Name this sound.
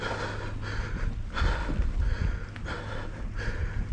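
breathing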